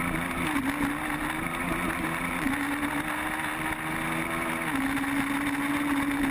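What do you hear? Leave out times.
Quad bike (ATV) engine running while the quad is ridden along a dirt trail. Its pitch rises and falls again and again as the throttle is worked.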